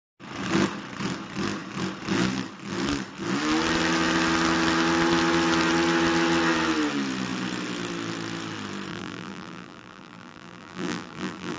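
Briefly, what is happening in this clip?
Two OS Max FS40 Surpass four-stroke glow model-aircraft engines with 10x8 props being run up on the ground: a string of short throttle blips, a held high rev that winds down, more blips.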